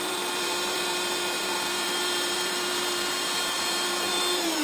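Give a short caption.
Handheld vacuum running at a steady pitch as it sucks up fiberglass dust from a hole-saw cut.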